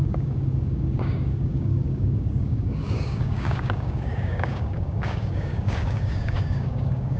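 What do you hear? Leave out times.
Footsteps brushing and crunching through frosty grass and dry fallen leaves at an uneven pace, over a steady low rumble.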